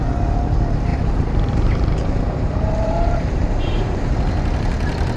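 Street traffic noise: a steady low rumble of vehicles, with a brief faint whine about two and a half seconds in.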